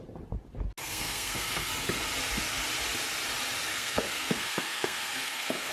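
King prawns and chopped onion sizzling in a frying pan, a loud, steady hiss that starts abruptly about half a second in, with scattered small clicks of stirring.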